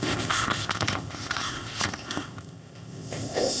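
A few light knocks and clicks of objects being handled on a hard bench, then a short lull.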